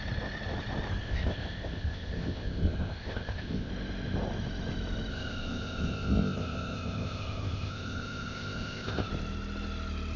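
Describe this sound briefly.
Triumph Tiger XC adventure motorcycle's three-cylinder engine running at steady revs on a dirt track, over a low rumble.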